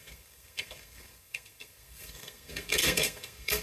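Light plastic clicks and taps as 3D-printed plastic timing gears are dropped onto their shafts in a plastic housing, with a short cluster of sharper clicks about three seconds in. The rest is near silence.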